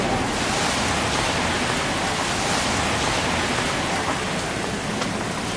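Steady rain falling, an even hiss with no single drops or other events standing out.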